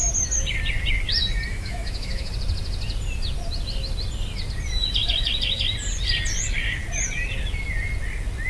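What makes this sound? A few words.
songbird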